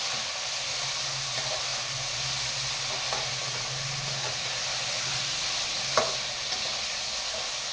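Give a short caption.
Chicken pieces sizzling steadily in hot ghee in a metal kadai, fried to take away their rawness.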